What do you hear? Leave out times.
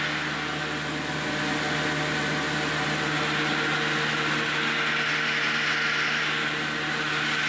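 Belt-driven wheat flour grinder and its 20 HP three-phase electric motor running.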